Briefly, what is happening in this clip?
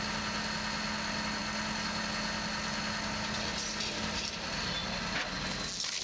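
An engine running steadily at a low idle, with a few scattered knocks and clunks over it.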